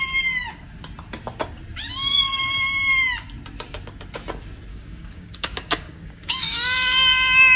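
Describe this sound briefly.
A cat meowing.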